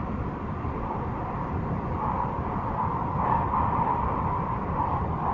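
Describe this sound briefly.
JR 223 series 5000-subseries electric train running at speed, heard from inside the car.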